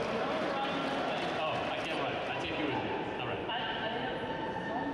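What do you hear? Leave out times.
Several voices talking over one another, amid the steady noise of a crowd in a large hall.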